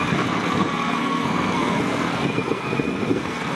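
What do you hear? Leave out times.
Yamaha XS650 chopper's air-cooled parallel-twin engine running steadily as the bike rides along.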